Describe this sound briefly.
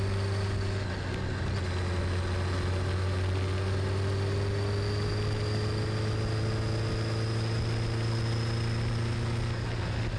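Sport motorcycle engine running under way, with wind rushing past.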